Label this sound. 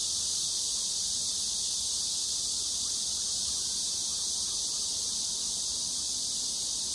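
insects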